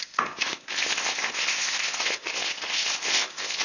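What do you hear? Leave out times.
Foil blind-bag pouch being handled and worked open by hand.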